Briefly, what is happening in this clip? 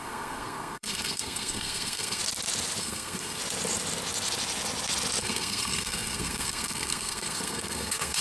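Charcoal smoker loaded with wood chips crackling, with sharp, irregular pops over a steady hiss.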